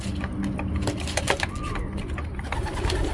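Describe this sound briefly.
Domestic pigeons cooing while they feed, with scattered light clicks of beaks pecking treat food from a plastic tub.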